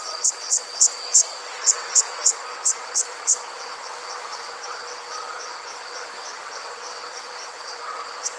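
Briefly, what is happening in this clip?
Night insects calling: a steady high trill runs underneath.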